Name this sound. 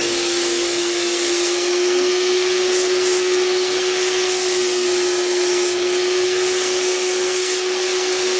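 vacuum cleaner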